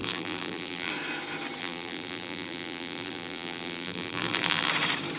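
Sewing machine stitching through layers of canvas around a curved seam, running steadily. About four seconds in, a louder hiss lasts just under a second.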